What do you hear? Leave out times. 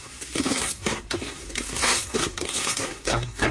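Hands squeezing and kneading thick slime.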